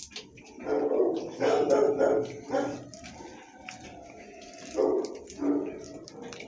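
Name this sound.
dog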